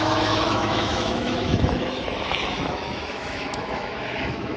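An aircraft flying nearby: a steady engine drone that eases off a little after about two seconds.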